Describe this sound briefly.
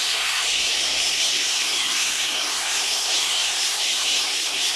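Pressure-pot sandblaster blasting continuously through its gun: a loud, steady hiss of compressed air carrying abrasive, with the sand valve half open and sand flowing.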